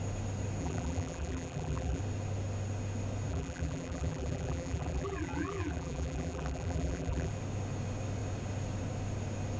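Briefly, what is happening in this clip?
ATR 72 turboprop cockpit noise: the engines and propellers give a loud, steady low drone.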